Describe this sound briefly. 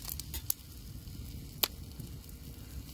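Wood fire crackling with irregular sharp pops, and sausages and shrimp sizzling on a grill grate over it, above a steady low rumble.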